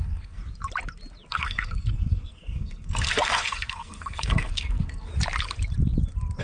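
Shallow rock-pool water splashing and sloshing in irregular bursts as a hand holds a pollock in it to let it go.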